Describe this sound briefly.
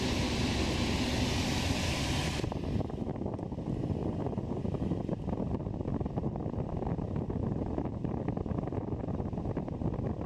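Ford Fiesta's AC blower pushing air out of the dashboard vent: a steady, loud rush of air with wind noise on the microphone.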